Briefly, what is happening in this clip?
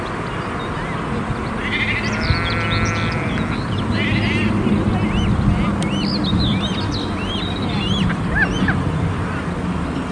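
Young waterbird chicks peeping: many short, high cheeps scattered throughout.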